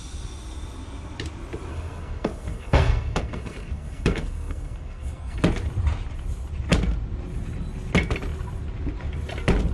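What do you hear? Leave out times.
Maxxis tubeless mountain-bike tire being worked on its rim, with scattered knocks and clicks.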